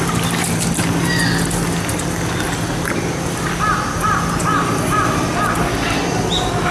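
Humboldt penguins calling: a quick run of short repeated calls about four seconds in, then a louder, harsh call near the end, over a steady low hum.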